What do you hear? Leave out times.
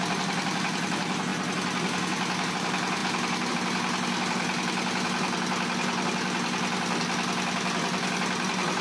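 Stationary single-cylinder diesel engine running steadily, belt-driving the rollers of a clay brick making machine as clay is fed in.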